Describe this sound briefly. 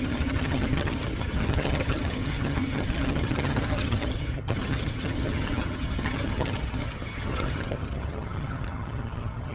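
Mountain bike rattling and clattering down a rocky dirt trail, heard from a handlebar-mounted camera: tyres crunching over dirt and stones, with constant small knocks and rattles from the chain and frame.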